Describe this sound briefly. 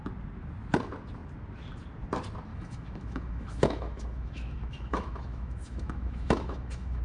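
Tennis rally.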